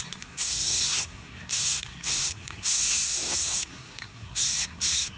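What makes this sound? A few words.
spray can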